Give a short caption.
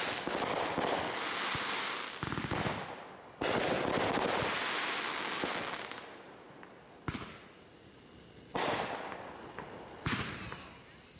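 Fireworks display.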